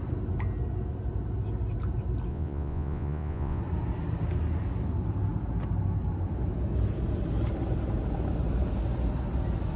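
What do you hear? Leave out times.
Chicken pieces deep-frying in a pot of hot oil.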